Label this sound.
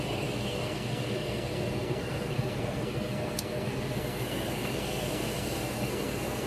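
furnace inducer motor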